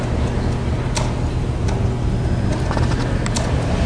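Meeting-room ambience: a steady low hum with a few scattered sharp clicks and taps, one about a second in and a couple more near the end.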